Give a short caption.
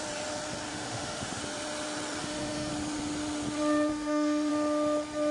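CNC router spindle running at a steady high whine while carving wood.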